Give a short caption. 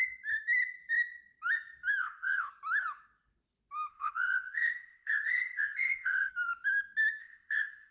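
Cockatiel whistling a long string of quick, clear notes that slide up and down, in phrases broken by short pauses.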